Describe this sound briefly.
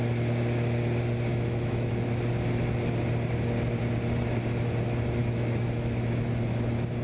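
Extra 300 aerobatic plane's engine and propeller droning steadily, heard from inside the cockpit, the pitch unchanged while the plane rolls.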